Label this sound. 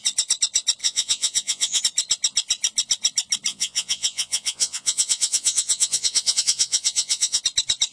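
kingfisher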